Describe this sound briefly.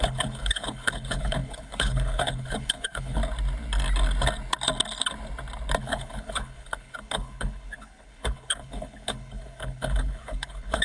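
Whitewater of a Class IV river rapid rushing loudly around an inflatable raft, with a heavy low rumble and many sharp splashes of waves hitting the raft.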